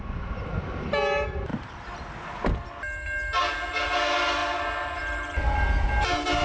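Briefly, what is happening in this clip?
Diesel freight locomotive horns.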